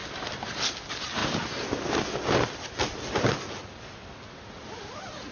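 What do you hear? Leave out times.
Rustling of camping gear being handled: footsteps on dry fallen leaves and the swish of a sleeping bag and tent fabric.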